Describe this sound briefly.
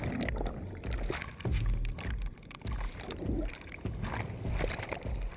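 Breaking surf churning around a kayak: whitewater rushing and splashing over the boat and camera in surges, with irregular low thuds.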